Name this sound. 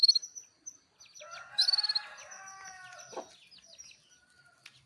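canary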